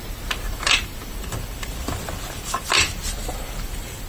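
Tarot cards being handled and drawn from the deck: light clicks, with two sharp snaps, one about a second in and a louder one near three seconds.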